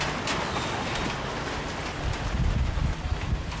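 Light rain falling: a steady hiss with scattered single drops ticking, and a few dull low thumps in the second half.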